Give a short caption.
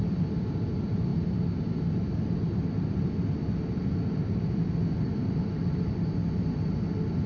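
Cabin noise inside a Boeing 787-9 airliner: a steady low rumble of engines and rushing air, with a thin, steady high whine over it.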